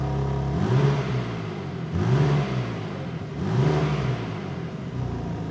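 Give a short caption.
BMW M3 Competition Touring (G81) twin-turbo straight-six idling at a standstill and revved in three short blips, each rising and falling back, with its exhaust flaps closed because the ASR CB2 flap module is inactive.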